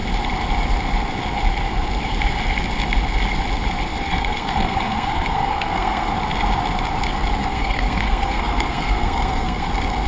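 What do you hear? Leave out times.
Bicycle rolling along a gravel trail.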